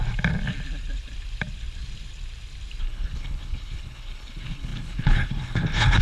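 Wind buffeting the microphone in a steady low rumble, with louder rustling noise in the last second and a half.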